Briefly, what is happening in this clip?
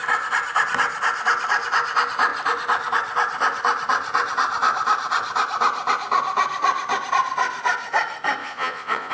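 Coping saw cutting out the waste between dovetails in a board clamped in a vise, with quick, rapid strokes.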